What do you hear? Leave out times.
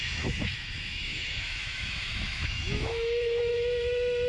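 Zipline trolley running along the steel cable: a steady high hiss, with wind rumbling on the microphone.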